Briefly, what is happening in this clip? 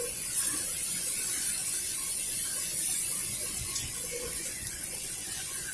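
Besan-battered onion bhajiya deep-frying in hot oil: a steady sizzle with a few faint crackles.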